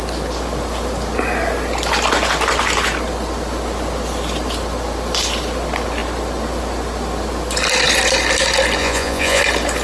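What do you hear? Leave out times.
Small sachets of michelada mix being torn open and squeezed into a tall glass.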